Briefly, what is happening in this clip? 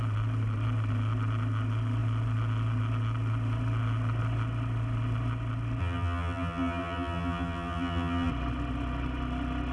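1995 Honda Foreman four-wheeler's single-cylinder four-stroke engine running steadily under way.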